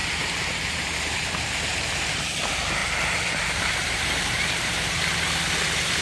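Steady rushing noise with a low rumble underneath, holding even throughout.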